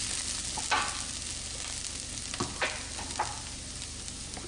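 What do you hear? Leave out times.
A spatula stirring and scraping spiced onion and spinach in a nonstick frying pan, with a few sharp clicks.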